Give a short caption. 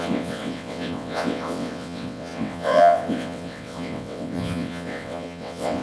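Basset hounds lapping water from a glass bowl.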